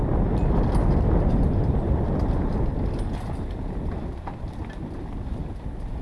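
Wind rushing over an action camera's microphone while a mountain bike rolls fast over a dirt forest trail, tyres rumbling, with a few light rattles and clicks. Loudest early on, easing slightly later.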